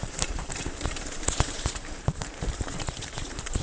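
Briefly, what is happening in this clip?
Mountain bike rattling and clattering as it descends rough singletrack over rocks and roots: a dense, irregular run of knocks and jolts over a steady rushing noise.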